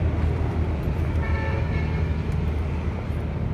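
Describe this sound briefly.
Steady low hum of distant road traffic.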